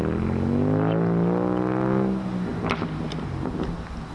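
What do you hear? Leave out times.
BMW 335i's twin-turbo N54 inline-six, muffler and resonators deleted, pulling hard in first gear.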